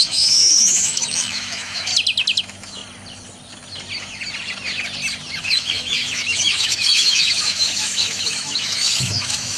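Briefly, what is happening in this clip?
Weaver birds chattering.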